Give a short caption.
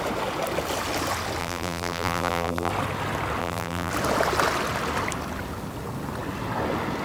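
Small sea waves washing up over a concrete seawall's edge and draining back.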